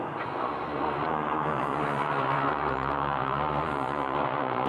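Four-engine turboprop airtanker flying low overhead: a loud engine and propeller drone with a steady low hum, growing louder about one and a half seconds in as the plane passes over.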